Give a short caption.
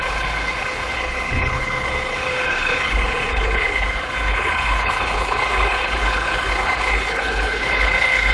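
DeWalt DCE580 cordless caulking gun running at speed 2, its motor and drive giving a steady whine of several even tones as the plunger pushes sealant out of the tube.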